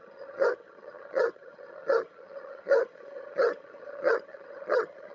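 German Shepherd Dog guarding a protection helper and barking at him in an even, unbroken run, about three barks every two seconds.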